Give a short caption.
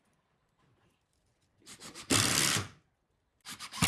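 Cordless driver running wood screws into a pine chair seat.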